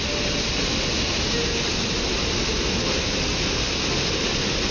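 Waterfall plunging into a deep rock pool: a steady rush of falling water.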